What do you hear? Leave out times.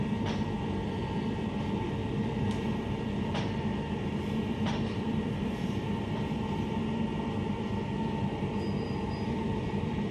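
Inside a Queensland Rail IMU 120 series electric multiple unit with Adtranz propulsion, running between stations: a steady rumble of wheels on rail with the traction equipment's hum.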